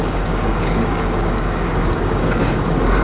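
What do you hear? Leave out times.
Truck engine running with road noise inside the cab as the truck turns around.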